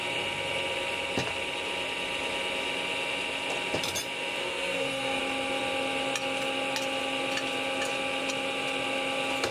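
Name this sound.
power hammer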